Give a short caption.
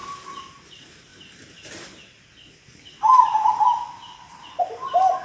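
Caged zebra doves (perkutut) cooing.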